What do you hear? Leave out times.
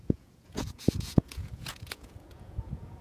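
Handling noise: several sharp clicks and knocks with light rustling as the camera is moved.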